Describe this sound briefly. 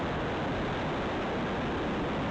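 Loud, steady wind noise rushing over the microphone of a camera moving along a road.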